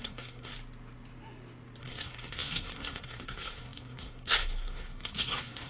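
Foil wrapper of a Panini Limited football card pack crinkling and tearing as it is ripped open by hand, starting about one and a half seconds in, with one sharp, loud crackle about two-thirds of the way through.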